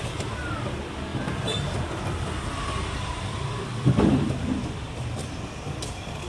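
Steady low rumble of road traffic, with a single dull thud about three and a half seconds in.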